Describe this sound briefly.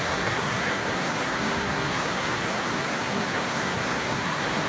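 Fast stream water pouring over a rock ledge into whitewater rapids: a steady, unbroken rush of water.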